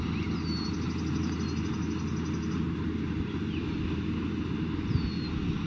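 Rural King RK55 diesel tractor running steadily as it pulls a Case 3450 round baler through the hay. A few short high bird chirps sound over the engine's hum.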